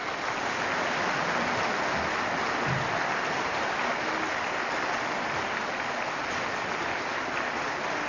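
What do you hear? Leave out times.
Concert audience applauding in an old live radio recording.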